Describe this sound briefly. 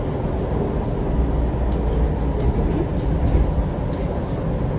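Interior running noise of a MAN Lion's City G articulated diesel bus, heard from inside the passenger cabin.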